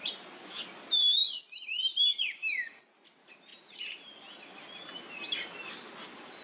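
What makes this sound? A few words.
magpie-robin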